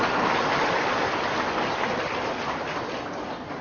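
A large audience applauding, loudest at first and slowly dying away.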